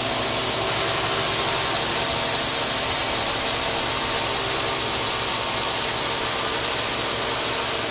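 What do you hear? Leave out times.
Multirotor drone's electric motors and propellers running at a steady hover speed.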